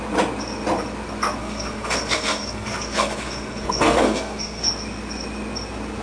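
Kitten moving right against a floor-level camera: about a dozen soft knocks and rustles from its paws and body, irregularly spaced, with the loudest cluster about four seconds in. A steady low hum runs underneath.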